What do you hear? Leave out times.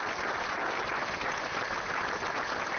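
Audience applauding.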